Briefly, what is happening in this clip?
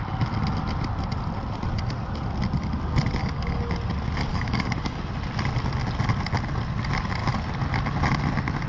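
Wind rumbling across the microphone of a camera on a moving road bike.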